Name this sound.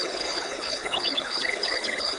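insect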